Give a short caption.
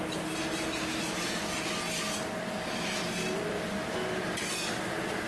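Metal spatula scraping and sliding across a flat-top griddle as corn tortillas are turned and moved.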